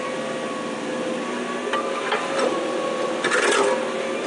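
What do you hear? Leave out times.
Hitachi hydraulic crawler excavator at work, running with a steady whine while its bucket digs mud. Sharp knocks and clanks come a few at a time early on.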